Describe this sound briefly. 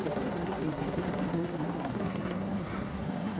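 Cleveland Vibrator BT-1648-FA-1696 vibratory belt conveyor table running, its belt and rotary electric vibrator motors giving a loud, steady mechanical hum and rattle.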